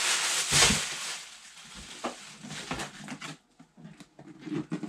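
Plastic packaging crinkling and rustling for about the first second and a half, then a scatter of light clicks and knocks as the resin printer's red acrylic cover is lifted off.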